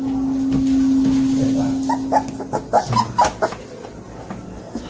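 Four-week-old golden retriever puppies whimpering, a run of short whiny cries about two to three seconds in, over a steady low hum in the first half.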